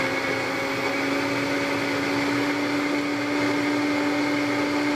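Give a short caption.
Countertop blender running at speed, blending frozen pineapple, Shakeology powder and water into a shake.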